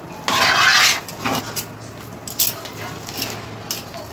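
A spoon scraping and stirring thick besan paste in a pan: one longer scrape about half a second in, then fainter scrapes and taps.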